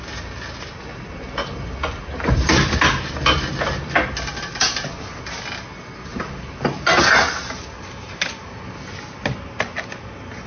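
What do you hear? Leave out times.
Irregular metal clanks and knocks from a platen letterpress being handled, with small clicks in between.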